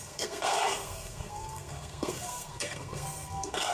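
Metal slotted spoon stirring and scraping a thick onion-tomato masala in a metal pot, in several separate strokes, over a soft sizzle of the masala frying in oil.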